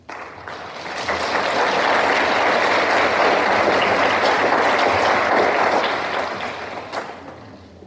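Audience clapping in applause. It starts abruptly just under half a second in, swells to full strength, then dies away near the end.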